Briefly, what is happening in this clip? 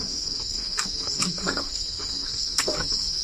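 A steady, high chorus of night insects, with close mouth sounds of someone eating fish by hand over it: many short wet clicks and smacks from chewing and sucking on fingers and bones.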